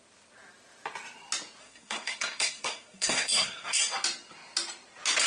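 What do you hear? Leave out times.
Metal hand tools clicking and knocking on a workbench as they are set down.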